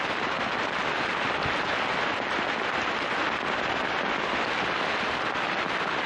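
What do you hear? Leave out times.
Heavy rain falling steadily: a dense, even patter with occasional louder individual drops.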